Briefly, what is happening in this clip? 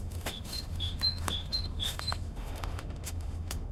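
Footsteps crunching and clicking on a countryside path.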